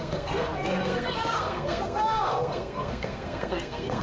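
Indistinct voices talking and calling out, with a couple of louder rising-and-falling calls midway.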